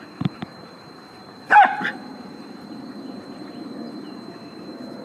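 A corgi gives a single short bark, falling in pitch, about two seconds in. A few light knocks come just before it.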